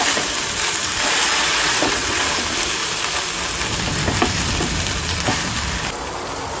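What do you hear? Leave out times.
Zucchini and cheese fritters sizzling in a frying pan as portions of batter are laid in, with a few light ticks and knocks.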